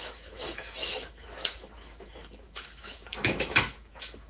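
People eating noodles: chewing and slurping, with a few sharp clicks of a fork and chopsticks against plates, most of them in the last second and a half.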